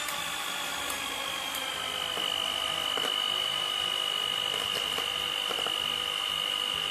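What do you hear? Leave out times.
Cosmos CM1279 electric hand mixer running, its beaters whipping an ice cream mixture, with a steady high motor whine.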